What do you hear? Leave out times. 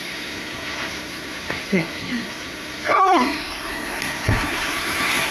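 Small waterfall pouring steadily down a rock chute into a swimming hole.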